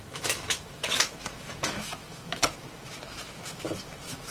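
Pokémon trading cards handled in the hands: an irregular run of short flicks and rustles as the cards are slid out of a freshly opened booster pack and fanned out. The loudest flick comes about two seconds in.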